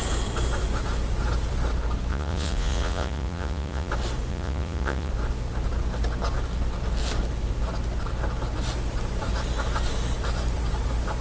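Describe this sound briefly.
Fountain pen with a medium steel nib writing on Rhodia paper: small, soft nib scratches as the letters are formed, over a steady low hum.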